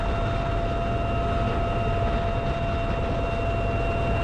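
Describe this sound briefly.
Cabin noise of a UH-1Y Venom helicopter: its twin turboshaft engines and four-blade rotor run steadily as a loud low drone under a steady high whine.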